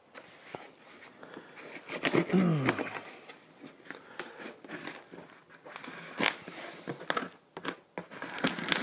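A blade cutting through packing tape on a cardboard shipping box: scraping, crinkling and tearing of tape and cardboard, with a quick series of sharp scrapes and clicks in the second half. A short falling squeak comes about two seconds in.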